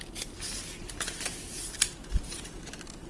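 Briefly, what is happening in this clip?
Stiff card pages of a pop-up book being turned and handled.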